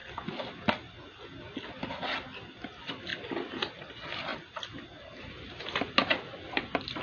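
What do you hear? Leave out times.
Close-up eating sounds: chewing with wet mouth clicks and smacks, and fingers pressing and gathering rice on a plate, in irregular small clicks and soft rustles.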